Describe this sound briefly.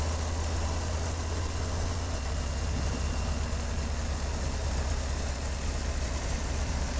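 Harley-Davidson Low Rider S V-twin engine running under way on the road.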